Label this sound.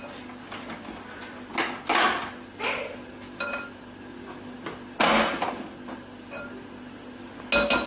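stand mixer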